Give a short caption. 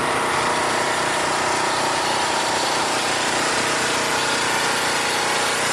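An engine idling steadily at an even speed throughout.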